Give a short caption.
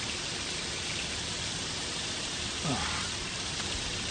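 Water running from an outdoor yard hydrant and spattering onto wet ground in a steady rain-like patter, with splashes as hands scoop water up to the head.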